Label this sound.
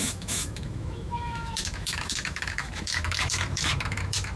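spray can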